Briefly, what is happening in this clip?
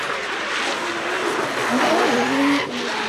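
Drift car engine revving hard, its pitch repeatedly rising and falling, over tyres squealing as the car slides.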